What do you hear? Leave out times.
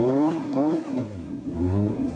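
Renault Clio rally car's engine revving hard.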